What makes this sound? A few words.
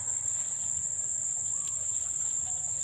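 rooster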